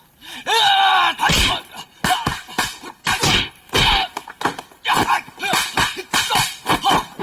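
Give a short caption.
Martial-arts film fight sound.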